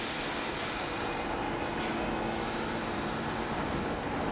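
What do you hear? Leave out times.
New York City subway train pulling out of an underground station.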